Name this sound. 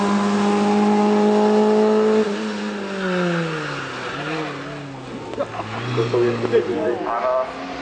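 race car engine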